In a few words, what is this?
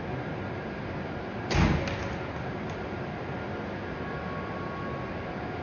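train door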